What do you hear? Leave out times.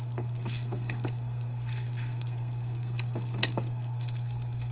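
Knife and fork cutting through a crisp phyllo pastry triangle, the flaky layers crackling in scattered small crunches.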